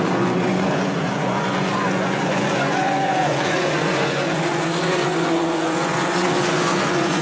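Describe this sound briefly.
Several Outlaw Tuners compact race cars running together around a dirt oval, their engines held at steady high revs, with the pitch wavering slightly up and down through the turns.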